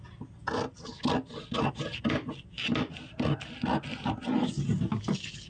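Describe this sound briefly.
Large tailor's shears cutting through stiff kraft-paper pattern.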